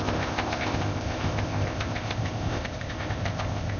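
Large vintage steel-wheeled tractor's engine running steadily under load while pulling a gang plow, with a repeating knocking beat over a low drone.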